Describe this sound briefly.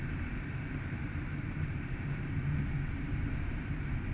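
Car driving at a steady pace on a snow-packed road: a low engine drone with steady tyre and road noise over it.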